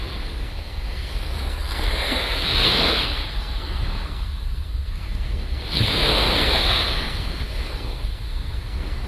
Jinning Township, Kinmen County - sound of the waves
sound of the waves
金門縣 (Kinmen), 福建省, Mainland - Taiwan Border